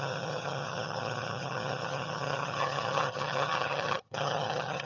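Scroll saw running and cutting a wooden bowl ring, the blade reciprocating steadily through the wood with a steady hum. The sound breaks off for an instant about four seconds in.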